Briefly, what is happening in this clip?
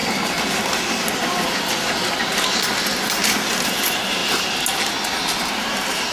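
A steam-hauled passenger train pulling away, giving a steady noise with a few short, sharp clicks.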